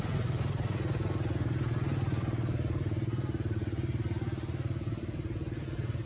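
An engine running steadily with a low, rapid pulsing hum. It grows a little louder about half a second in, then slowly fades.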